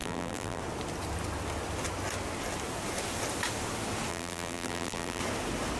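Beaver eating: a few sharp crunches as it chews, the loudest about midway, over a steady hiss.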